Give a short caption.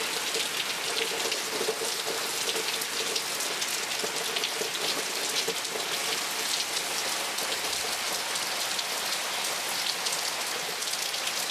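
Hard rain pouring onto a swimming pool's water and a paved patio: a dense, steady patter of drops.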